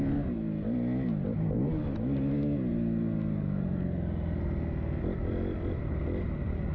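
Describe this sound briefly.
Dirt bike engine heard from on board while riding, its pitch rising as the throttle opens and dropping back again and again as the rider accelerates, shifts and rolls off.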